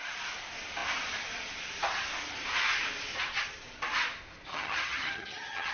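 Painter's trowel scraping texture paint across a plastered wall in a series of short strokes.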